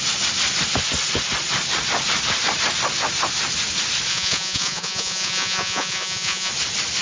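Forced air dog dryer blowing a loud, steady hiss, its nozzle held down to the skin of a Bernese Mountain Dog's coat to blast out dead undercoat, with a quick irregular fluttering as the air stream buffets the thick hair.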